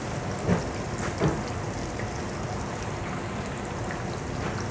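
Breaded shrimp deep-frying in a basket in a commercial fryer with the oil at 350 degrees: a steady sizzle of bubbling oil, with a couple of louder pops in the first second and a half.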